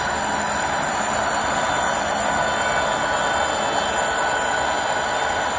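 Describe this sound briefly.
Brushless direct-drive hub motor (60V 2000W) spinning an unloaded 26-inch rear wheel at speed: a steady electric whine with several high tones over a rushing whir.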